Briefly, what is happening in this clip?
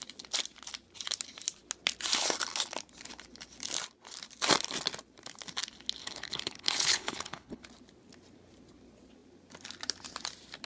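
Foil wrapper of a Bowman Sterling football card pack crinkling in the hands and being torn open.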